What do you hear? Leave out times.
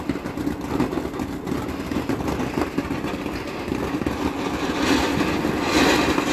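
A ground fountain firework spraying sparks.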